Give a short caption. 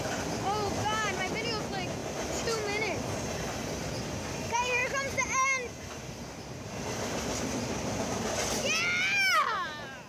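CSX freight train's flatcars loaded with garbage containers rolling past at close range: a steady loud rumble of wheels on rail. Many short, high squeals that rise and fall sound over it.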